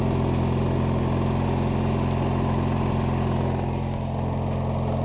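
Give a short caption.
MTD lawn tractor engine running steadily while the tractor is driven.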